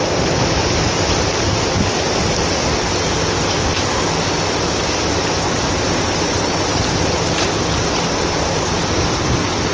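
Steady hiss of falling water spray, with a steady high-pitched insect drone over it and a couple of faint ticks.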